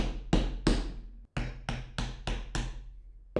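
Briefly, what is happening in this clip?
Sharp knocks of blows working an old wooden chisel handle loose from the rusty tang clamped in a bench vise, partly struck through a wooden block set against the handle's ferrule. Scattered single knocks come first.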